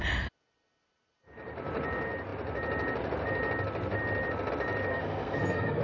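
Komatsu D39EX crawler dozer running, its reversing alarm beeping steadily about one and a half times a second. The sound starts about one and a half seconds in, after a moment of silence.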